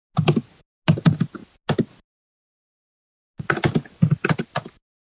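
Typing on a computer keyboard: short runs of keystrokes in about four bursts, with silent gaps between.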